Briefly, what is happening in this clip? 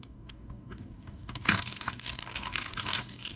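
A bunch of keys jangling while a key turns in the lock of a red plastic fire alarm pull station and its hinged front is opened and handled, with sharp clicks and rattles of the housing.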